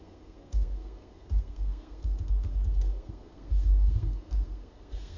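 Keys of a computer keyboard being typed, a handful of short clicks in irregular runs from about half a second in to near the end.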